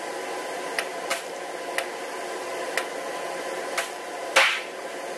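Unsuppressed CZ 457 .22 LR bolt-action rifle being fired and its bolt worked: a run of short sharp cracks and clicks about a second apart. The loudest comes a little over four seconds in.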